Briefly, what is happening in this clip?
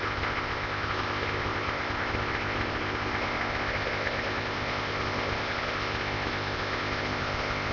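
Ford 5600 tractor's three-cylinder diesel engine running steadily as the tractor drives along, growing gradually louder as it comes closer.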